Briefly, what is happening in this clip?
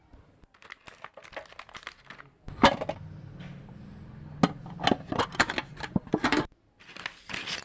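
Clear plastic packaging crinkling and rustling as stationery is handled and unpacked, with scattered clicks and taps of pencils and a pencil case being picked up and set down.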